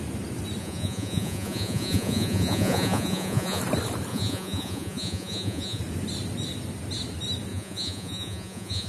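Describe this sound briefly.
Water splashing and sloshing as a fishing net is hauled and shaken out in waist-deep swamp water, over a steady low rumble of wind and water.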